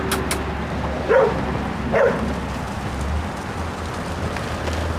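A flock of sheep running over bare dirt, their hooves making an even rustling noise, with three short calls in the first two and a half seconds.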